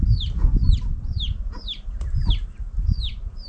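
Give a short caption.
A chick peeping.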